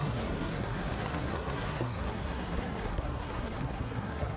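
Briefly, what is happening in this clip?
Rockslide.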